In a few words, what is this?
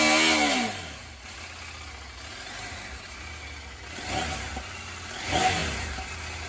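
motorcycle engine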